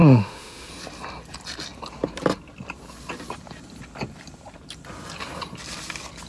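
A man chewing a bite of BBQ chicken and bacon pizza, opening with a loud, falling hummed "mmm" of enjoyment, then soft chewing and small wet mouth clicks.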